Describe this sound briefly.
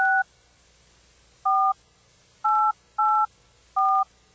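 Telephone keypad touch tones (DTMF).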